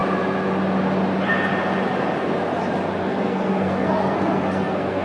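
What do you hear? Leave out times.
Steady chatter of a large crowd in a big hall.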